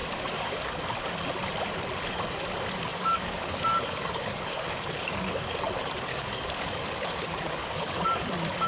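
Shallow stream water running and trickling steadily. A pair of short, high beeps sounds about three seconds in, and another pair near the end.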